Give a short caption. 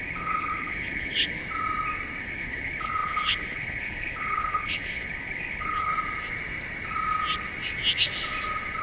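Tropical-forest ambience.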